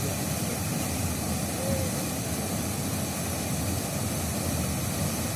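Muddy floodwater pouring through a breach in an eroded earthen embankment and churning in the channel below: a steady, unbroken rushing of water.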